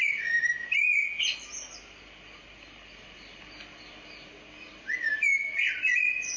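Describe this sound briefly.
A bird singing.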